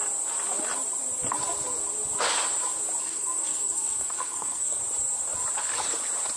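Steady high-pitched buzz of rainforest insects, with a few sharp knocks of footsteps on the planks of a canopy suspension walkway.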